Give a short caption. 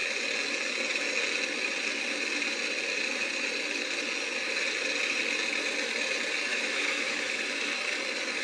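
Hand-held gas torch burning with a steady hissing flame while it heats a copper pipe joint for soldering the fridge condenser to the compressor's discharge pipe.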